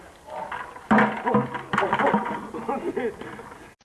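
Young men's voices, from about a second in; the sound cuts off abruptly just before the end.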